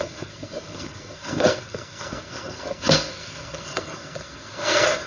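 Fingers rubbing and wiping paint off a plastic Stormtrooper armor piece in a few short strokes, with one sharp tap about three seconds in.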